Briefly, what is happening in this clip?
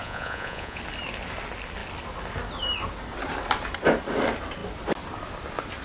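A brass samovar tap running a thin stream into tea glasses, under birds calling. Short chirps glide down in pitch.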